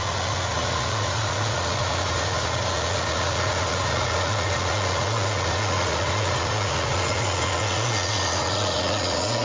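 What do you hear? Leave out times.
Case IH Module Express 635 cotton picker running steadily while picking, a constant low engine-and-machinery drone.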